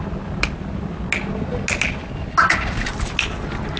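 A series of sharp, brief clicks, about seven in three seconds at irregular spacing, some in quick pairs.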